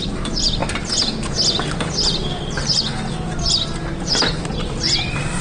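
A small bird chirping over and over, one short high chirp about every half second, over a steady low hum. A few knocks come through, one near the start and one a little past the middle.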